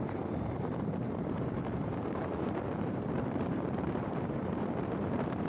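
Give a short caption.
Steady rush of wind buffeting the microphone of a moving motorcycle, with the bike's engine running beneath it.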